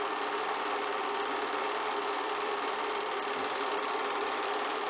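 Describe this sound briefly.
8mm film projector running with a steady mechanical whir and clatter.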